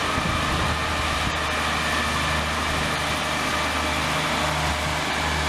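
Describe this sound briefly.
Diesel multiple unit's underfloor diesel engine running hard as the train pulls away and passes, a steady low drone with rail noise.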